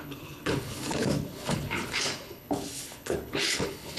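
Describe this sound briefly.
A trading-card box being opened by hand: a cardboard sleeve slides off a metal tin, amid repeated clicks and knocks of the tin and boxes being handled and set down, with swishes of sliding packaging.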